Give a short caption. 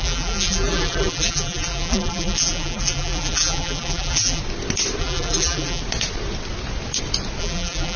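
LEGO plastic bricks clicking and snapping as they are pressed onto each other by hand.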